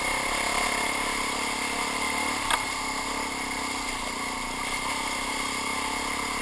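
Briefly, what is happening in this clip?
Suzuki DR-Z400 dual-sport motorcycle's single-cylinder four-stroke engine running as the bike rides a rough, rocky trail. Two sharp clicks and a few thuds come from the bike working over the stony ground.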